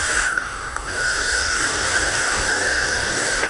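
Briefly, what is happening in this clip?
E-cigarette box mod's tank atomizer hissing as a long draw is pulled through it while the coil is firing.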